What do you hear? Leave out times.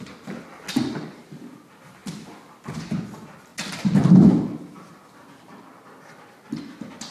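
Belgian Malinois panting as it plays with tennis balls on a tile floor, with scattered short taps and knocks.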